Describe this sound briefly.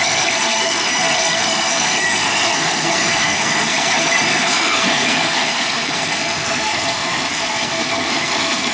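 Band sawmill running with a steady high whine over a dense hiss, shifting in loudness and tone a few times.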